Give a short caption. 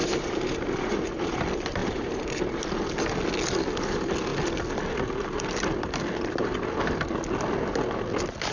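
Scale RC crawler truck driving slowly over dry cracked mud and dead leaves: a steady drivetrain whine from its electric motor and gearbox, with crackles and ticks as the tyres roll over leaves and clods.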